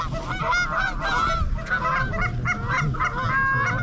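A flock of geese honking, many calls overlapping in a continuous chorus over a low rumble.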